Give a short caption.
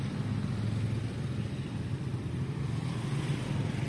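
Small motorcycle engines of tricycles running in street traffic, a steady hum that swells louder a couple of times as they pass.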